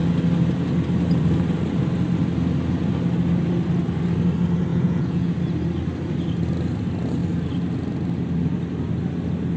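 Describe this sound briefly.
Kubota DC-105 combine harvester running steadily while harvesting rice: a continuous diesel engine hum with the clatter of the cutting and threshing machinery.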